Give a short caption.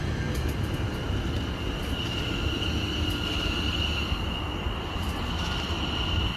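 Greater Anglia Class 720 electric multiple unit running slowly alongside the platform: a steady high electrical whine over a low rumble.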